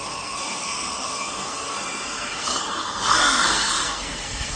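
Dental suction hissing steadily at the patient's mouth with a faint whine, and a louder slurping burst about three seconds in.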